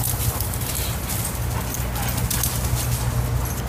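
Irregular light crackles and clicks of dry leaves and loose dirt being disturbed, over a steady low hum.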